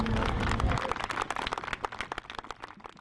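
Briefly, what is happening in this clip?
Crowd applauding.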